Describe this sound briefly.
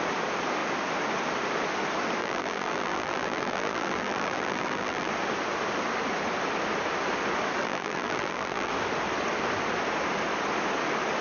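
Heavy rain falling steadily, a continuous even hiss that does not rise or fall.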